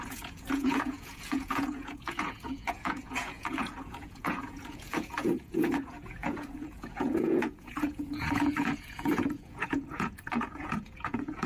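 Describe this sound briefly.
Water running from a hose into a plastic bucket while a stick stirs the mix, with frequent irregular knocks and sloshing throughout: phenyl concentrate being diluted with water.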